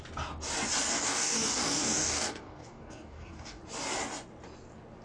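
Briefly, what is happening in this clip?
A man slurping jjamppong noodles from the bowl.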